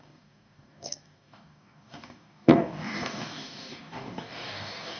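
A light glassy clink about a second in, then a wine bottle set down with a sudden thud on a wooden dinner table near the middle, followed by a few seconds of soft rustling that fades.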